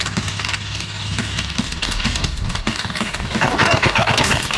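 Airsoft gunfire: scattered shots, then a rapid string of shots at about ten a second near the end.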